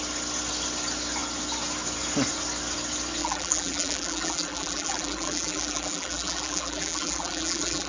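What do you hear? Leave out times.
Aquarium filter running: a steady trickle and splash of water with a low pump hum.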